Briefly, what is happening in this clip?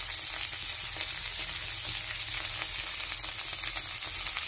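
Sliced onions and green chillies frying in hot oil in a metal kadai, stirred with a spatula.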